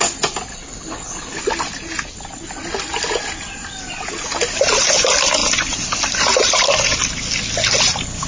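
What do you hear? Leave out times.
Rice being washed by hand in a steel pot of water.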